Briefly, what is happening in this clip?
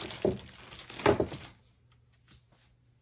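Someone rummaging by hand.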